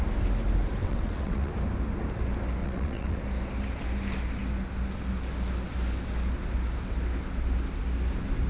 金斗宮, 頭城鎮外澳里 - Coast
Sound of the waves, Traffic Sound, Birdsong, Hot weather